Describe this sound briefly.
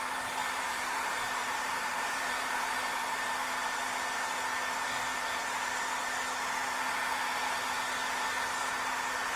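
Handheld hair dryer running loud and steady: a rush of air with a constant hum and a high whine on top.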